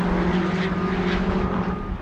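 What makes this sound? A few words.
car engine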